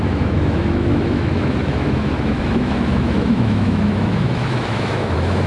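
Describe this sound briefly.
Outboard boat motors running at speed, with water rushing past the hull and wind buffeting the microphone.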